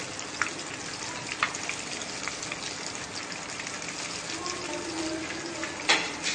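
Breaded cutlets deep-frying in hot oil in a wok: a steady bubbling sizzle, with a few light clicks scattered through it.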